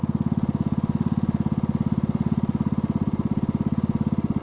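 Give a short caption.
Engine idling steadily, with a fast, even pulse.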